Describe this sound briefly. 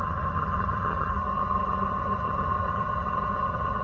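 CNC mill face-milling a 6061 aluminium block dry, with no coolant or air blast, using an indexable face mill. The cut gives a steady singing tone over the hum of the spindle.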